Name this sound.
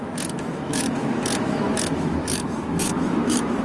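ratchet wrench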